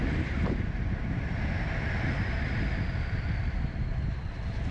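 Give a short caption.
Wind rushing over the microphone of a camera on a bicycle being ridden, a steady loud rumble.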